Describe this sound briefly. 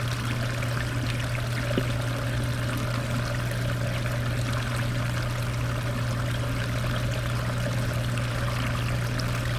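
Steady rush of flowing pond water picked up by a submerged camera, with a constant low hum underneath.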